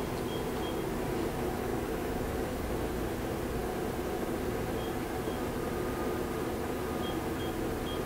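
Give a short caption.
Spindle of a 1989 Matsuura MC-510V vertical machining center running steadily at about 5,000 RPM: a quiet, even hum with faint high tones.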